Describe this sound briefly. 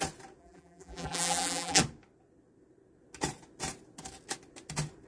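Full-keyboard mechanical calculator.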